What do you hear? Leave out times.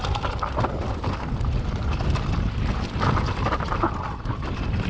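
Mountain bike descending a rough trail: steady wind rush on the helmet camera's microphone under a constant clatter of the bike and tyres over rough ground, with many small knocks.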